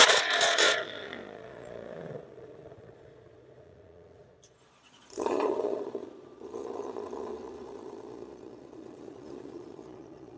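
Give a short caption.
2020 Ford Mustang Shelby GT500's supercharged 5.2-litre V8 accelerating hard.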